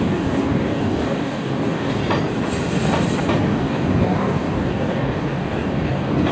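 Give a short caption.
Freight train cars (tank cars, a boxcar and covered hoppers) rolling past close by, a steady loud rolling noise with repeated clicks of wheels passing over rail joints.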